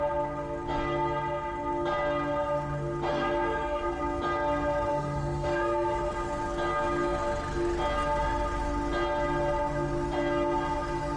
Dehrn, funeral, church bells
wed 06.08.2008, 14:45
funeral church bells in little village Dehrn